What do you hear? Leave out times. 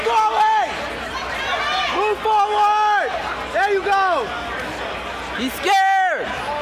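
Spectators shouting and yelling encouragement, a string of loud yells over a steady crowd murmur.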